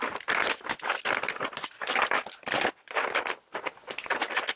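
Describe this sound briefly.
Makeup brushes clicking and rattling as they are picked up off a tabletop and dropped one after another into a clear plastic brush holder: a near-continuous run of light clicks, taps and scrapes of handles against the holder and each other.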